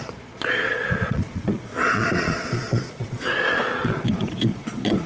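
Three slow breaths close to the microphone, about a second apart, then several light clicks near the end as a heavy mineral crystal is fitted against its clear plastic stand.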